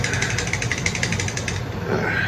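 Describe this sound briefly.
Stout poured from a can into a glass.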